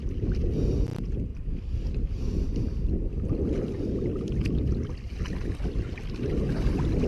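Wind rumbling and buffeting on the microphone at sea, a loud low rumble that eases briefly at the start and again near the middle, with a few faint ticks.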